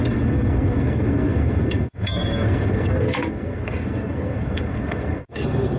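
Light metallic clinks and taps of drum-brake shoes, springs and hardware being handled, a handful of scattered strikes with one ringing briefly, over a steady low background hum. The sound drops out abruptly twice.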